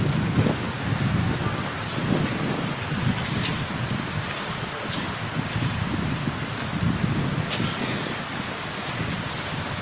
people in the terrasse, walkers in the street, lunch time
Sollefteå, Sweden